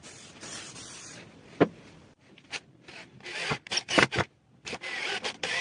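Wood rubbing on wood, then a knock, then a cordless drill driving screws into a wooden board: short irregular bursts of grinding with clicks.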